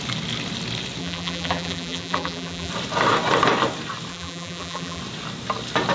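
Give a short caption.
Vegetables sizzling in oil in an aluminium pot, stirred with a wooden spatula that knocks and scrapes against the metal now and then.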